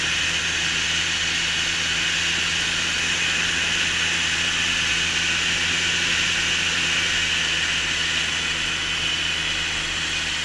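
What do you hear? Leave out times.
An engine running steadily under a constant hiss.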